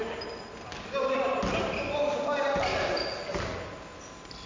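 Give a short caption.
Basketball game on a wooden gym court, echoing in the hall: the ball bouncing, with players calling out.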